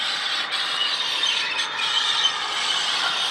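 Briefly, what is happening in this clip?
Model Euro Dual locomotive's DCC sound decoder playing a Class 88 diesel-mode engine sound through its small speaker, mixed with the running noise of the model's wheels and drive on the track.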